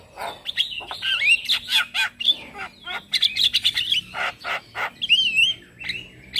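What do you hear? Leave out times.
Male Javan myna singing: a fast, continuous babble of chattering clicks, harsh notes and short whistles.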